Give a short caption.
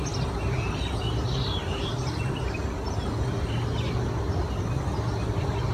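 Small birds chirping in short, scattered calls over a steady low outdoor rumble.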